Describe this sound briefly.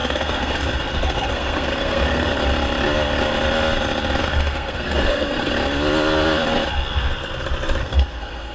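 Dirt bike engine running under steady throttle, heard from an onboard camera with wind on the microphone.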